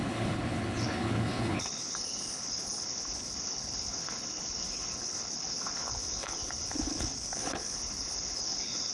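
Insects drone steadily at a single high pitch, starting abruptly about one and a half seconds in. Two sharp clicks come near the end, the second one louder.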